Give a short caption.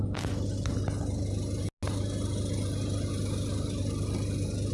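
Car engine idling with a steady low hum, heard from inside the parked car.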